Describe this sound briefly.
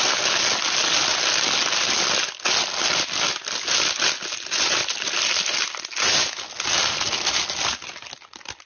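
Polythene bag of baby spinach being squeezed and handled, with a dense, continuous crinkling and crackling of the thin plastic.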